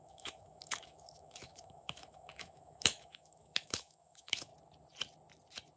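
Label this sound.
slime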